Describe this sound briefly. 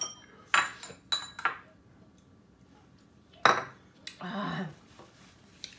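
Metal eating utensils clinking and tapping against bowls and dishes during a meal: a scattered run of short, sharp clinks.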